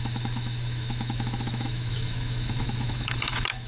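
Steady low hum with faint handling rustle, then four sharp clicks in quick succession near the end as the revolver is handled and set down.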